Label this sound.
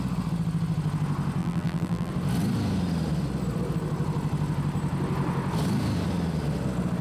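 motorcycle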